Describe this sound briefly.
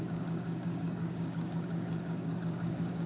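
Ford F-250 pickup's engine idling steadily.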